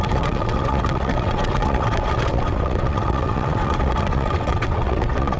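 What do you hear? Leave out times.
Ice boat's steel runners sliding fast over lake ice: a loud, steady rushing rumble with a faint steady hum and scattered small knocks as the runners cross bumps and cracks, mixed with wind noise.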